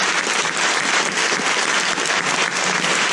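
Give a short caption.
Audience applauding, a dense patter of many hands clapping. Just after it begins, one voice gives a short rising whoop.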